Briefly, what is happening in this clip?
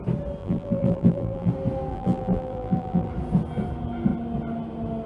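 Hankyu 66-series electric commuter train heard from inside the car: the motor whine falls slowly in pitch as the train slows.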